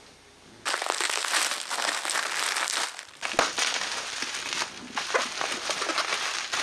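Plastic bubble wrap crinkling and rustling as a large bubble-wrapped package is pulled loose and handled, starting about half a second in, with one sharp pop about three seconds in.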